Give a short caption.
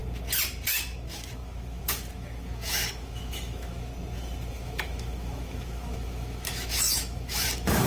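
Metal parts being handled on a stainless steel work surface: short clinks and knocks as a small refrigeration fan motor, its steel mounting bracket and hand tools are moved and set down. There are about a dozen separate strikes.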